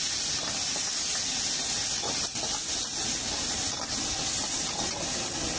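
Steady, loud sizzling hiss of chopped green vegetables frying in hot oil in a wok, with a few scrapes and knocks of the metal ladle stirring against the wok.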